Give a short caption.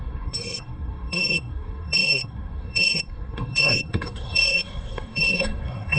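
FPV quadcopter motors whining.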